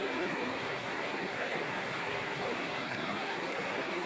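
Fast river water rushing and churning over rocks below a tree-trunk footbridge, a steady unbroken rush.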